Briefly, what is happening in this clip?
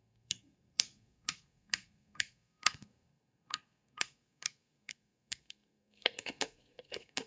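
Makeup being handled over a glass dish of clear slime: a run of sharp clicks and taps.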